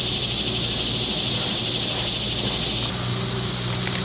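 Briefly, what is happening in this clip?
Steady, high-pitched chorus of insects such as crickets.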